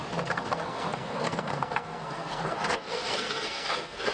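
Skateboard wheels rolling on concrete with a few clacks, then, about three seconds in, the deck scraping along a waxed concrete curb in a backside boardslide.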